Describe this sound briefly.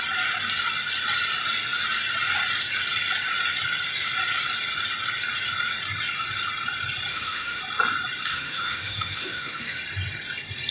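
Chicken strips with carrot, green pepper and onion sizzling steadily in a frying pan.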